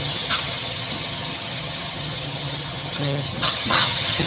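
Chili-paste sauce sizzling in a wok while a metal spatula stirs it, with a few scrapes of the spatula against the wok, most of them near the end.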